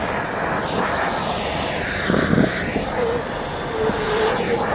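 Shark vacuum cleaner running steadily, its nozzle sucking up dust and debris from a glass tabletop.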